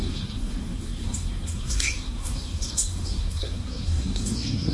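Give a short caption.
Birds chirping and trilling over a steady low rumble of outdoor ambience.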